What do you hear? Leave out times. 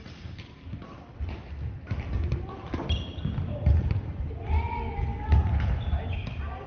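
Badminton play on a hardwood gym floor: sharp racket strikes on the shuttlecock, short high-pitched sneaker squeaks and footfalls, with voices in the echoing hall.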